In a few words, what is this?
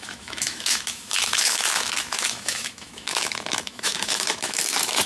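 foil bag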